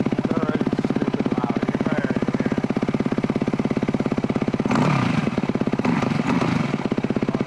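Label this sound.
dirt bike engine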